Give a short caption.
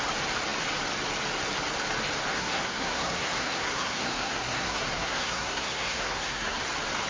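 Steady rain falling, an even, unbroken hiss of many drops. It starts abruptly a moment in, after a brief silence.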